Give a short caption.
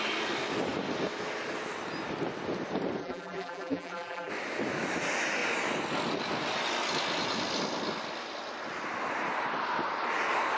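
Road noise of a moving vehicle with wind on the microphone, swelling and easing a few times.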